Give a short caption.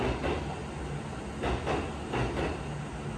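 Electric train running.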